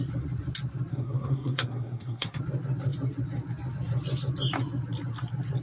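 Close-up eating sounds of a person chewing chicken adobo picked off the bone, with a handful of short wet mouth clicks. A steady low hum lies under it.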